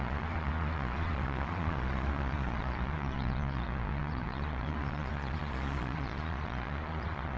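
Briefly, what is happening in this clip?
Steady traffic noise from a busy multi-lane city road, a low rumble under an even hiss.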